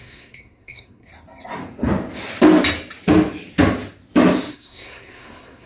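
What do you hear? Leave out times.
Steel spoon and fork clinking and scraping against stainless steel plates and a steel bowl while noodles are served, in irregular sharp clicks and knocks.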